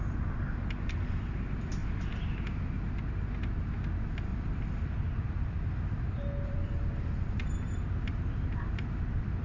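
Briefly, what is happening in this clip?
City bus running along a street, heard from inside the passenger cabin: a steady low engine hum with road noise.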